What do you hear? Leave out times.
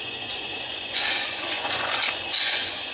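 Silicone spatula stirring plums in a steel saucepan, a handful of short scraping strokes against the pan over a steady hiss.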